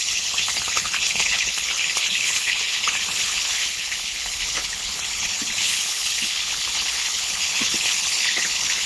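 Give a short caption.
Turmeric-coated fish pieces frying in hot oil in a metal wok, a steady sizzle that keeps up as more pieces are slid into the oil.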